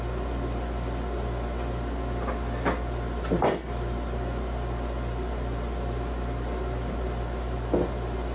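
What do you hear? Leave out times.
Bandsaw mill's engine idling steadily, with a handful of sharp knocks.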